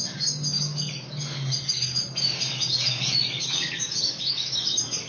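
Several caged Spanish timbrado canaries chirping and singing at once, many short high calls and trills overlapping.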